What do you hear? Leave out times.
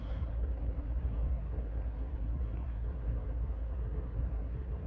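GE diesel-electric locomotives (a Canadian Pacific ES44AC in the lead) idling with a steady low rumble and hum.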